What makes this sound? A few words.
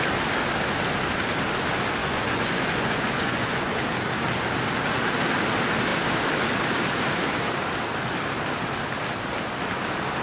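rain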